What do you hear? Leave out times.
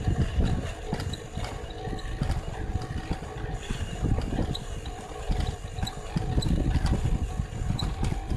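Electric mountain bike motor whining steadily under load on an uphill dirt-trail climb, over a rough, uneven low rumble of wind and tyres on the dirt.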